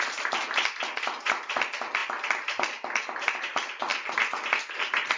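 Applause from a small audience, many hands clapping at once.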